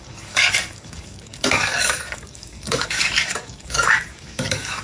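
Metal spoon stirring a chunky curry of chicken wings and potatoes in a stainless steel pan, scraping and clinking against the pan in about five separate strokes.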